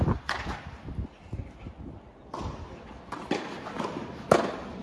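Tennis rally: racket strings hitting the ball several times, the loudest and sharpest hit about four and a half seconds in, with shoes scuffing on a sand-dressed court between shots.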